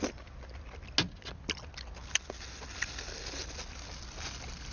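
A person chewing food close to the microphone, with several sharp wet mouth clicks and smacks in the first three seconds, then softer steady chewing noise.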